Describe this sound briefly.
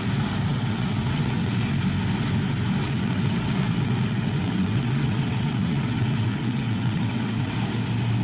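Four Allison T56 turboprop engines of a Lockheed C-130H Hercules running at taxi power: a steady, loud propeller drone with a constant high turbine whine above it.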